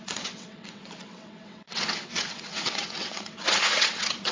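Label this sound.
parchment paper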